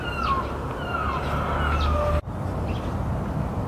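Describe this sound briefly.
Birds chirping over a steady outdoor background hiss.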